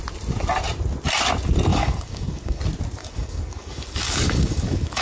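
A shovel scraping into loose stony soil and flinging the dirt and pebbles, with stones clattering. There is one short stroke about a second in and a longer one near the end.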